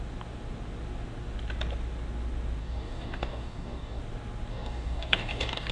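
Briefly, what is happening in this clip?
Computer keyboard being typed on: scattered single keystrokes.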